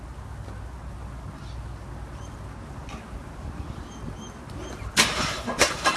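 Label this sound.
scooter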